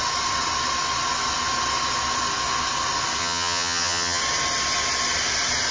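Hand-held hair dryer running steadily, a constant rushing blow with a faint steady whine.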